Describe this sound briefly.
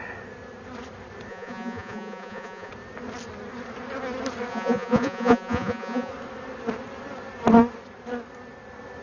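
Honeybee colony buzzing steadily in an open hive.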